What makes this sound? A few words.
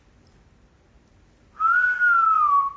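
whistling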